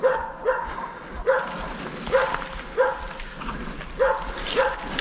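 Moose-hunting dog barking steadily at bay, a regular run of short barks about one every half second or so: the sign that it is holding a moose that stands still.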